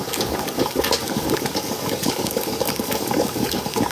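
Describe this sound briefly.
Beef tripe stew boiling vigorously in a ceramic pot, a steady bubbling full of small pops.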